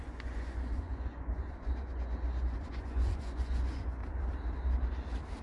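A cloth rubbing and wiping across a polished black stone headstone, over a low steady rumble.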